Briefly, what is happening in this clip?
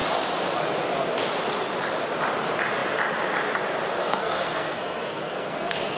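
Irregular clicks of table tennis balls bouncing on tables and striking bats at several tables across a sports hall, over a steady murmur of many voices.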